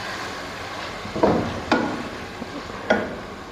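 Marinated beef pieces sizzling in oil in a metal pan while a wooden spatula stirs them, with three sharp knocks of the spatula against the pan in the second half.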